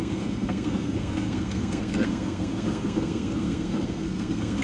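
Steady low cabin rumble of a Boeing 777-300 taxiing after landing: its engines at idle and its wheels rolling over the taxiway. A single sharp click at the very start.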